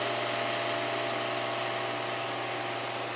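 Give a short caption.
Vintage Superior Electric Company desk fan running steadily, its electric motor giving a constant low hum under the whir of the spinning blades.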